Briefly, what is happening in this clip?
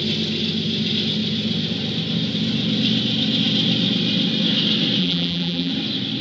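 Diesel-electric freight locomotives, among them a Norfolk Southern ES44AC, rumbling past and fading as they move away.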